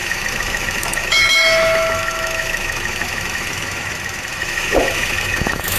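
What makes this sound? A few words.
strut mount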